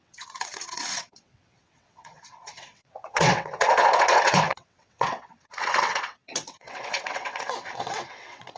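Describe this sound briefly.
Close-up craft handling sounds: paper and tape rustling and scraping in short bursts.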